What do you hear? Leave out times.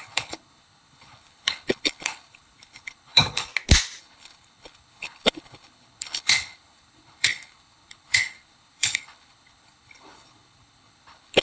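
Sharp plastic clicks and snaps from a Daewoo Nexia steering-column headlight and turn-signal stalk switch as its housing and stalk are pressed back together.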